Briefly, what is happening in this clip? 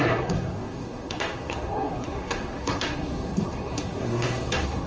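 Scattered knocks, clicks and clunks of a classroom at work, irregular.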